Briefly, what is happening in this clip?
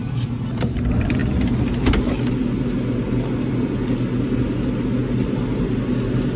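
Steady low mechanical hum of a refrigerated drinks cooler standing open, with a few light knocks as plastic makgeolli bottles are handled on its shelf.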